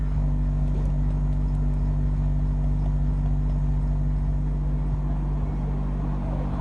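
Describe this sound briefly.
A steady low mechanical hum with a strong deep drone.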